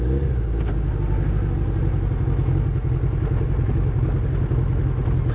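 Suzuki Hayabusa's 1300 cc inline-four engine running steadily at low revs as the motorcycle rolls slowly.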